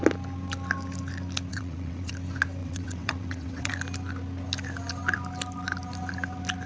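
Pieces of baked edible clay (Punjab mitti) being bitten and chewed close to the microphone: a run of sharp, irregular crunches, bunched several a second at times, over a steady low hum.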